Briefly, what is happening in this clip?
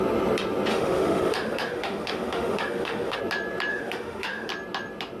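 Hand hammer striking red-hot iron on an anvil, forging it.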